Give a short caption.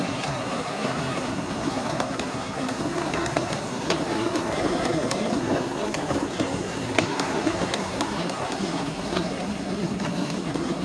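Model train running on its track: the locomotive's small electric motor and gearing whirring steadily, with scattered light clicks from the running gear.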